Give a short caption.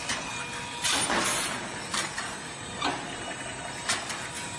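Automatic bird cage mesh welding machine running.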